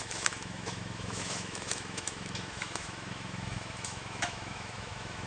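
Horse-drawn logging trailer with a hydraulic log-loader crane rolling through the woods: a small engine hums steadily under scattered sharp clanks and cracking twigs.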